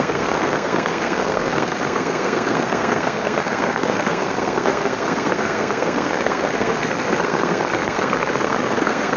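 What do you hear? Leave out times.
Heavy rain falling steadily on foliage, roofs and a road, a dense even hiss.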